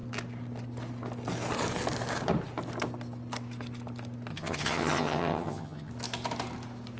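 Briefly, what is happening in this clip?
Clear plastic vacuum-bag film and peel ply being peeled and crumpled off a freshly cured fibreglass ski. The crinkling comes in several bouts.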